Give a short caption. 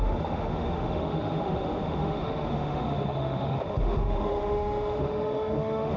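Motorcycle engine accelerating through the gears with wind rush over the fairing. The pitch climbs steadily in each gear and drops at three up-shifts.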